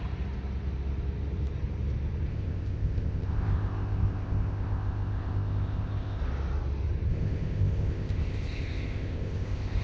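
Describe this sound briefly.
Steady low rumble of a car's engine and tyres heard from inside the cabin while driving, with three passing swells of hiss as traffic goes by.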